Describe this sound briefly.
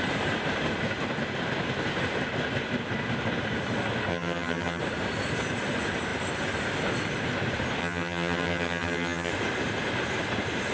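Freight train of open-top gondola wagons rolling past on a curve: a steady, loud rolling and rattling of steel wheels on the rails, with a steady high squeal running over it.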